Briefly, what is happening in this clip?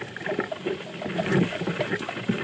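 Water buffalo grazing: soft, evenly spaced ticks of grass being cropped over a low hush.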